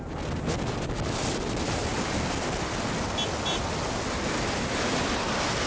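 Wind rushing over the microphone of a camera on a moving BMW R1200GS motorcycle, with the bike's boxer-twin engine running underneath. Two short high beeps about three and a half seconds in.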